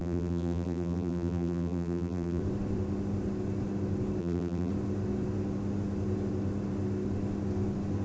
Prešernova ulica, Maribor, Slovenia - corners for one minute
one minute for this corner: Prešernova ulica 19